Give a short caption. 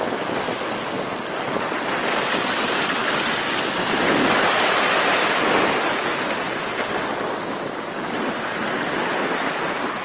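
Sea surf washing over a rocky shore, mixed with wind buffeting the microphone.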